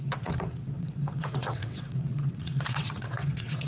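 A hardcover picture book being picked up and opened close to the microphone: scattered light clicks, taps and page rustles over a steady low hum.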